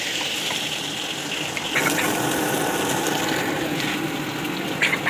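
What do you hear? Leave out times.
Hot oil sizzling in a wok, with a few sharp clinks of the metal ladle against the pan.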